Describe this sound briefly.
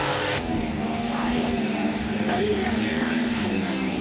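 Paramotor engine and propeller held at high throttle.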